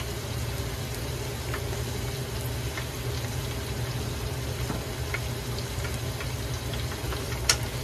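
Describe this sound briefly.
Pieces of karaage chicken deep-frying in a pan of hot oil: a steady sizzle with scattered small pops and ticks over a low steady hum.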